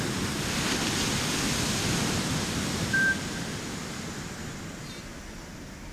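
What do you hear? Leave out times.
Sea surf.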